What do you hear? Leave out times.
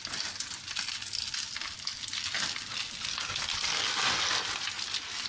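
Chopped cavolo nero (Tuscan black kale) sizzling and crackling in a frying pan, with many small pops.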